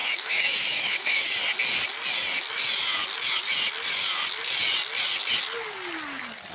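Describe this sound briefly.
Angle grinder cutting into a leaf-spring steel knife blank.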